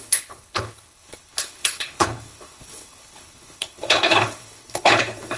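Metal parts of an arbor press and a drill chuck clinking and knocking as they are handled: a run of sharp clicks in the first half, then two longer metallic rattles near the end.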